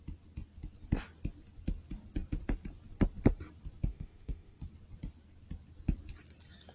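Soft, irregular clicks and taps of handwriting being entered on a computer, several a second, stopping about a second before the end.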